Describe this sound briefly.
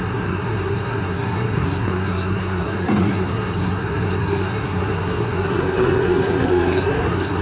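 Takeuchi TCR50 tracked dumper's diesel engine running steadily.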